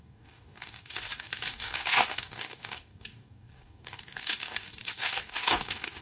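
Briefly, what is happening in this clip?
Foil trading-card packs being crinkled and torn open by hand, with cards sliding against each other as they are handled.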